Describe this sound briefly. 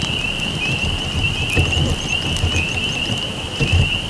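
A dense chorus of frogs peeping high and continuously, with a campfire crackling and giving a few sharp pops.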